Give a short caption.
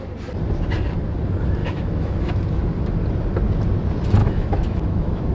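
Clicks and knocks of a bicycle being handled and lifted into the back of a minivan, over a steady low rumble of vehicles.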